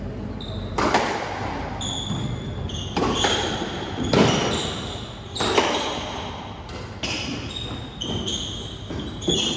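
Squash rally: the hard rubber ball cracks off rackets and the court walls about once a second, each hit echoing in the court, with short high squeaks of court shoes on the wooden floor between hits.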